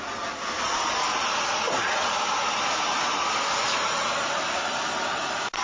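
Steady hiss of a small gas burner flame under a kettle, swelling about half a second in. Two sharp clicks a quarter second apart near the end.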